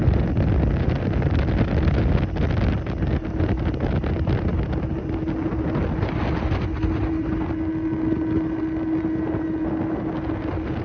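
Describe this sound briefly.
Fishing boat's outboard motor running at cruising speed, mixed with wind buffeting the microphone.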